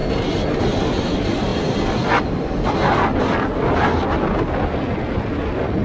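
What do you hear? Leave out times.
CFMoto CForce 800 ATV's V-twin engine running steadily while the ATV is ridden, mixed with wind and ground rumble.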